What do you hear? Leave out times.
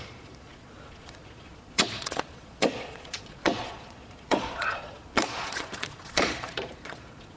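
Axe chopping into a felled log.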